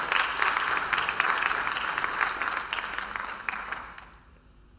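Audience applauding, a dense patter of many hands clapping that dies away about four seconds in.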